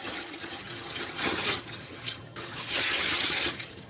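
Plastic packaging crinkling and rustling as it is handled and pulled open by hand, with a louder stretch of crinkling about two and a half seconds in.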